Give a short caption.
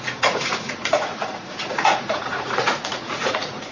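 Irregular clicks and taps of a small toy-car retail box being handled and opened.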